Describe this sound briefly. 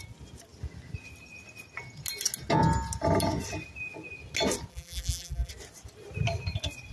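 Scattered metal clicks and clinks, with brief ringing, as needle-nose pliers and a flat-blade screwdriver pry thin steel retaining clips off the wheel studs of a brake rotor.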